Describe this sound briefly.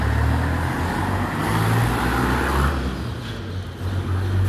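Mahindra Arjun 555 DI tractor's four-cylinder diesel engine running as the tractor drives off, with a steady low rumble.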